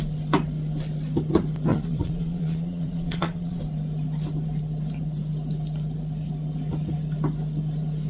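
A steady low hum, with a few faint, light clicks and rustles from hands setting dandelion flowers onto a salad in a wooden bowl.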